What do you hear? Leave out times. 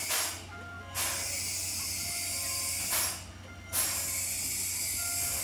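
A C11 steam tank locomotive hissing steam steadily as it stands on a rotating turntable, with a steady low hum beneath.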